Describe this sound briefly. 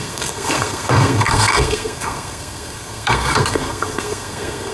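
Plastic clicks and rattles of an old push-button wall telephone's handset being lifted off its hook and handled.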